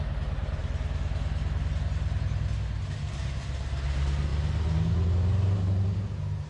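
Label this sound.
truck engine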